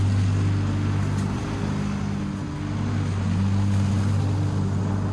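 Walk-behind lawn mower engine running steadily under cutting load. Its pitch and level dip briefly about halfway, then pick back up.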